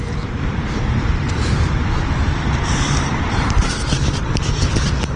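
Street traffic: car engines and tyres giving a steady low rumble, with a few sharp clicks about three and a half to five seconds in.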